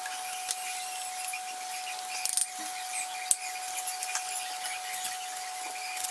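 Dosa sizzling on a hot cast-iron tawa in a steady hiss, with a few sharp clicks of metal utensils on the pan about two and a half and three and a half seconds in. A thin steady whine runs underneath.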